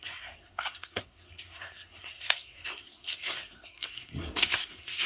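Footsteps crunching on dry bamboo leaves: scattered irregular crackles that grow a little denser and louder near the end.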